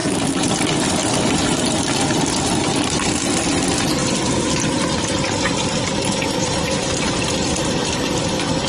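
Breaded sushi rolls frying in hot oil in a frying pan, a steady sizzle with small pops.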